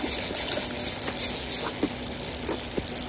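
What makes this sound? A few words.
fishing reel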